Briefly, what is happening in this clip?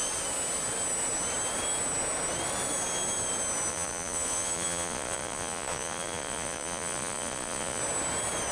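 Small electric RC aerobatic plane (Turnigy Piaget) in a nose-up hover, its motor and propeller whining.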